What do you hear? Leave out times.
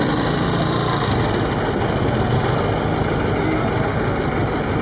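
A motor vehicle engine idling steadily amid street noise.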